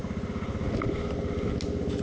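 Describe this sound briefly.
Small boat engine running steadily with a low, even hum, with a few sharp knocks and clicks scattered through it.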